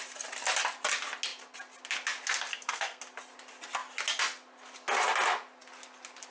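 Thin aluminium foil pans crinkling and a plastic zip-top freezer bag rustling as slabs of frozen fudge are lifted and handled, in a string of short crackly bursts. The loudest crinkle comes about five seconds in. A faint steady hum runs underneath.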